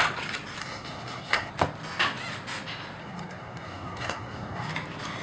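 Playing cards being handled: a handful of short, sharp clicks and taps, the loudest just after the start and a few fainter ones through the rest.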